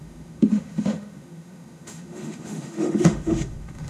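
A series of light knocks and clatters of hard objects being handled, starting just over half a second in and coming thickest in the second half.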